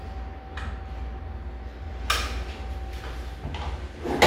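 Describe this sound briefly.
A door lever turned and the latch clicking as a door is pushed open.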